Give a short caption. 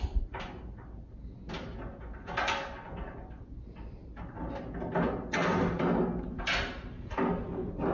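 Irregular metal clicks, knocks and scraping as a tubular metal tool-and-towel bar is worked into the sheet-metal side shelf of a grill.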